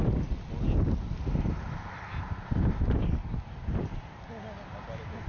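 Wind buffeting the microphone in uneven low rumbles, with indistinct voices in the background and one loud shout near the end.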